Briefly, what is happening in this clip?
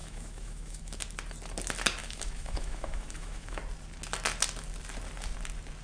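Fresh blocks of gym chalk (magnesium carbonate) crushed and crumbled by hand into loose chalk powder: dry, crisp crunches and snaps at irregular intervals, with soft powdery crumbling between.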